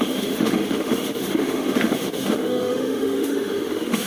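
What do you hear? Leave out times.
Stepper motors of a cable-driven delta 3D printer driving their cable winches during a print: a busy, continuous whirring whose pitch keeps shifting with the moves, with many small clicks through it.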